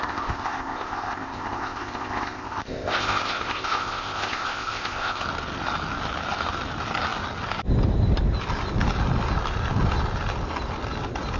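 Coffee beans being ground in a small coffee grinder, a steady grinding for several seconds, then a heavy low rumble of wind on the microphone from about seven and a half seconds in.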